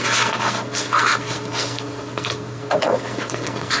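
Paper rustling as a magazine's pages are handled and opened out: a few short rustles, the loudest about three seconds in.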